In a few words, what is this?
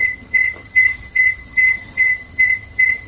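microwave oven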